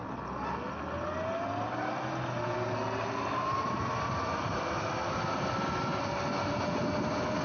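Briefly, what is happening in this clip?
Sur-Ron X electric dirt bike pulling away from a stop.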